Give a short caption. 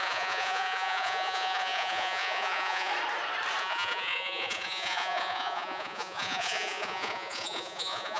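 Basketball game in a gymnasium: a ball dribbling and bouncing on the hardwood floor, with players and spectators calling out throughout.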